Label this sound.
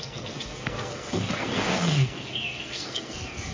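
lion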